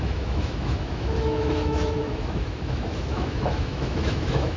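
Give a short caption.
Passenger train running at speed, heard from on board: a steady rumble of wheels on rails with clickety-clack over the rail joints.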